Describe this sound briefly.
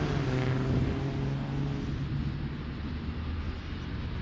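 Road traffic.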